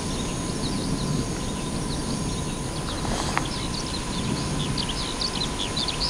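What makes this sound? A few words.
birds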